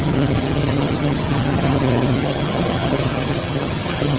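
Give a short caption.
Irisbus Citelis 12 city bus heard from inside the cabin while driving: a steady low rumble of the engine and drivetrain.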